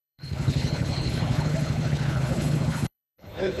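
A motor vehicle engine running steadily with a fast pulsing beat for about three seconds, starting and stopping abruptly.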